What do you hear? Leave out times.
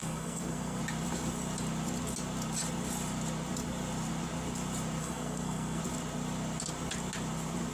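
Metal poker and tongs clinking and scraping in the coals of a blacksmith's forge, about ten scattered sharp clinks over a steady low hum.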